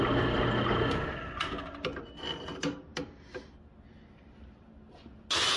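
Electric drill running steadily as it bores holes in steel with a 1/8-inch high-speed steel bit, winding down after about a second and a half. A few clicks and knocks follow, and near the end a louder power tool starts up with a hissing whir and a slightly rising whine.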